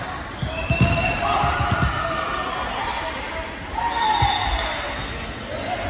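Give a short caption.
Players' voices calling and chatting in an echoing sports hall, with scattered thuds of a volleyball bouncing on the wooden court floor.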